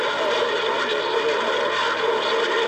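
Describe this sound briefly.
Galaxy CB radio's speaker giving loud, steady static a moment after the operator stops transmitting. Faint, warbling voices of distant stations sit under the hiss.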